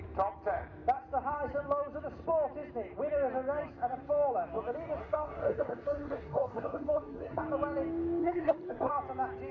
BSB 1998 ... Superbikes ... Race 2 ... commentary ... one point stereo mic to minidisk ... date correct ... time optional ...
England, UK, 6 September 1998, 15:30